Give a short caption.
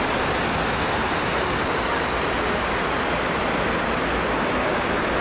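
Steady rush of falling water, with a crowd murmuring under it.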